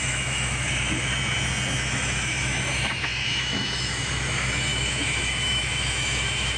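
An engine idling steadily, with a steady high-pitched whine over its low hum.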